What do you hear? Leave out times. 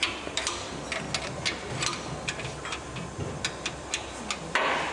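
Open-end spanner clinking on an electric motor's mounting bolts as they are loosened: a string of sharp, irregular metal clicks.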